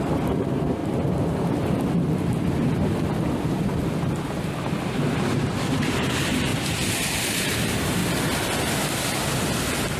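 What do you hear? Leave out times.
Thunder rumbling over steady rain.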